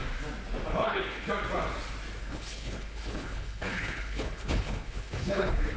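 Indistinct voices in a large, echoing hall, with one short sharp knock or slap about four seconds in.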